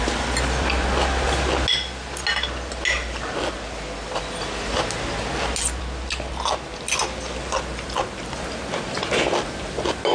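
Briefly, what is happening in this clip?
Close-up eating sounds: chewing a bite of raw cucumber, and a metal fork and spoon clinking and scraping on a ceramic plate in many short sharp clicks.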